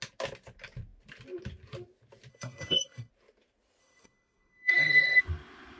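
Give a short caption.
Plastic clicks and knocks as the mop water-tank module is snapped onto a Coredy R750 robot vacuum, with two short high beeps from the robot.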